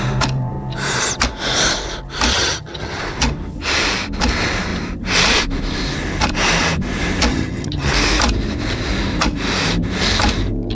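A man panting heavily in distress, a ragged run of sharp breaths and gasps at about two a second.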